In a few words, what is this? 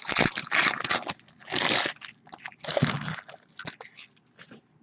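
card pack wrapper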